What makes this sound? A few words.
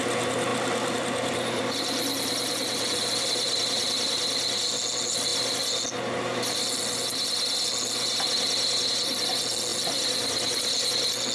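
lathe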